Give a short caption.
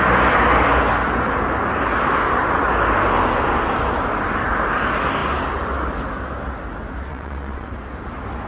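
Road traffic: cars passing one after another, their tyre and engine noise swelling and fading several times.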